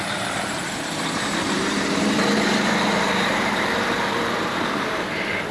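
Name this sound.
truck engine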